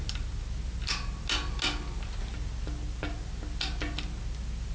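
Sharp little clicks from a Shimano BR-R451 caliper rim brake being worked into centre on the front fork: three close together about a second in, then several fainter, more spaced-out clicks.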